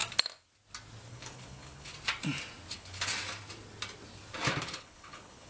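Scattered light metallic clinks and taps from a socket on an extension being handled around a motorcycle transmission drain plug as the plug is unscrewed by hand.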